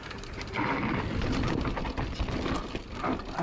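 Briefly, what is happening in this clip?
Mountain bike clattering down a rough trail.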